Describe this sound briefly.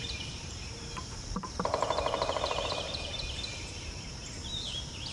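Outdoor nature ambience: a steady high-pitched insect drone.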